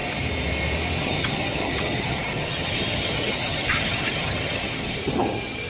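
Slate being worked at a processing plant: a steady hiss, a little louder in the middle, with a few sharp clinks.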